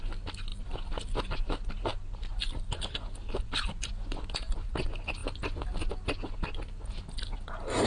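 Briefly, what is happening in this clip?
Close-miked mouth sounds of a person eating spicy noodles: noodles slurped in from chopsticks several times, between continuous wet chewing and smacking.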